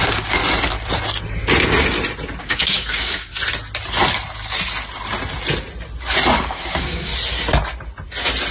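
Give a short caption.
Tissue paper rustling and crinkling as it is spread and folded into a cardboard box.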